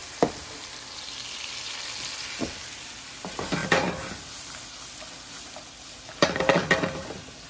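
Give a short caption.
Grenadier fillets sizzling steadily in oil in a frying pan, with a few single clicks.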